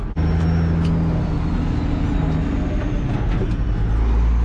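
A heavy truck's engine running steadily under way, heard from inside the cab. There is a brief dropout about a third of a second in.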